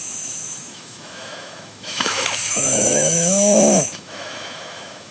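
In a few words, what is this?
child snoring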